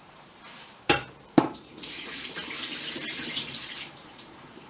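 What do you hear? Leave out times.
Stainless-steel saucepan knocking against hard kitchen surfaces, three sharp clanks.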